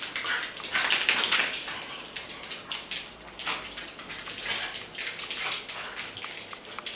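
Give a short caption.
Shiba Inus wrestling in play, with short dog vocalisations and the repeated clicking of claws on a hard floor.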